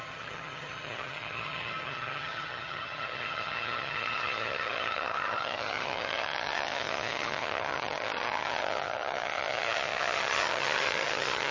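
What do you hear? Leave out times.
A Vickers VC10's four Rolls-Royce Conway jet engines.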